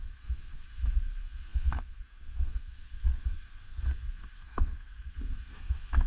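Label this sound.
footsteps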